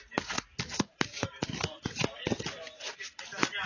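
A deck of tarot cards being shuffled by hand: a quick, uneven run of sharp papery slaps, about five a second.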